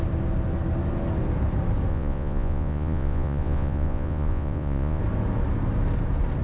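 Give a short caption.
Orion V transit bus under way.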